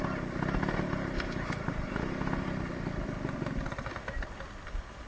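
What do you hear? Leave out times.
Small motor scooter engine running while riding, with road noise.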